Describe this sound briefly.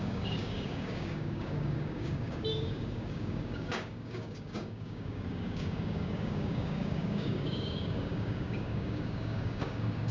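Steady street traffic noise, with a handful of short, high clinks of cups and utensils at a coffee bar and a few sharp clicks.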